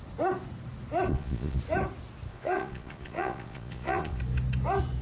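A dog barking over and over at a steady pace, about eight short barks, one every three quarters of a second.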